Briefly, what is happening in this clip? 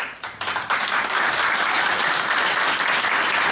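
Audience applauding.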